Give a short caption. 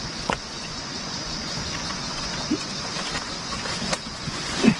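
Steady high insect drone over a constant rushing hiss from a nearby stream.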